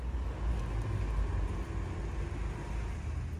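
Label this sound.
car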